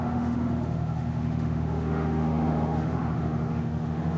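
Cessna 182 light aircraft's piston engine and propeller droning steadily as the plane flies overhead.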